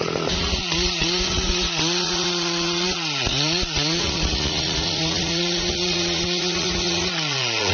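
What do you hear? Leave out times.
Stihl MS382 two-stroke chainsaw cutting through a wadang log.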